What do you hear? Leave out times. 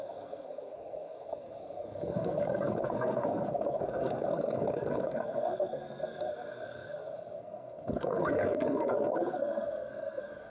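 Scuba regulator breathing heard underwater.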